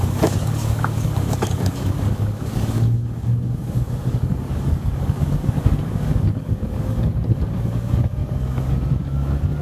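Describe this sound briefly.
Steady vehicle engine and road noise with wind rushing past, heard from a rider moving along a road in traffic.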